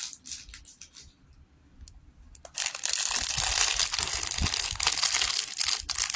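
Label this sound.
packaging bag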